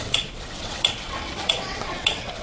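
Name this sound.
toy tractor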